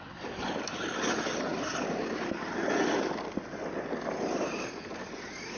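Radio-controlled monster truck driving hard across loose dirt, its tyres spinning and spraying dirt as a rough, noisy rush that starts about half a second in.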